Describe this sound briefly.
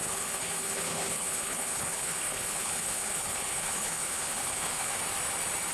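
Log band sawmill running with a steady hum and whine as its band saw blade cuts lengthwise through a log to slice off a board.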